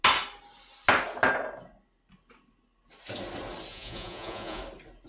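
Two sharp knocks about a second apart, then a kitchen sink tap running steadily for nearly two seconds as an onion is rinsed.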